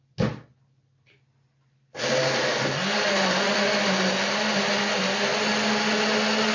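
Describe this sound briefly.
Countertop blender: the jug is set on its base with a couple of clunks.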